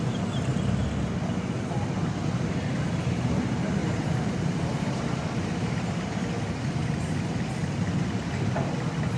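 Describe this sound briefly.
Steady road traffic from the street below: engines and tyres of cars and buses making a continuous low rumble.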